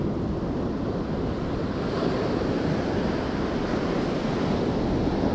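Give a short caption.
Ocean surf breaking and washing up a sandy beach, with wind buffeting the microphone.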